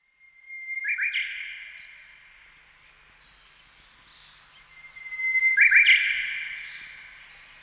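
Two bird-like calls, about five seconds apart: each a held whistle that ends in a sharp double chirp and fades away.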